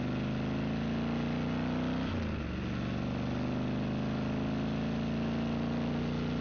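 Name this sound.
motorcycle engine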